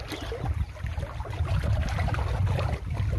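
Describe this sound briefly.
Wind rumbling on the microphone, with small waves lapping against the shore rocks.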